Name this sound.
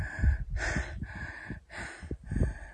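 breathing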